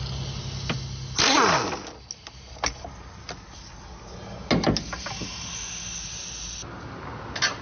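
The electric motor of a handheld power ratchet runs steadily on a 13 mm nut of the rear shock absorber's upper mount, then stops with a loud clack under one and a half seconds in. A loud metallic knock follows about four and a half seconds in as the loosened shock assembly is handled.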